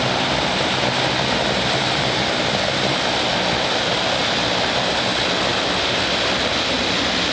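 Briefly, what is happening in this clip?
De Havilland Canada DHC-7 Dash 7 taxiing, its four PT6A turboprop engines and propellers running steadily: a loud, even rush with a low propeller hum beneath it.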